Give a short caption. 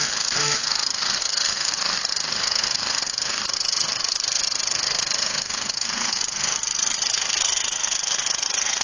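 Riding lawn mower's small engine running loud and steady, its rapid firing pulses clearly heard as the mower is driven over grass.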